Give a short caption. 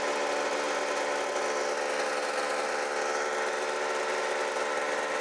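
Two-stroke twin-cylinder snowmobile engine running steadily, its coolant cooler bypassed with looped hoses so it is running hot.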